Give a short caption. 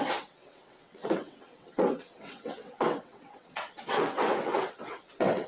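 Plastic hair-product bottles and jars being set down and shuffled on the shelves of a small wall-mounted cabinet: a string of about a dozen light, irregular knocks and clatters.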